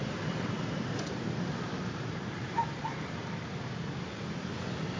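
Motor scooters and cars driving across a railway level crossing, their engines running steadily as they pass close by, with a brief high chirp a little past halfway.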